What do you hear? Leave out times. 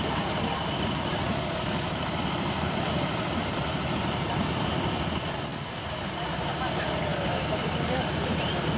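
Harley-Davidson WLA's 45-cubic-inch flathead V-twin running steadily at idle after being kick-started.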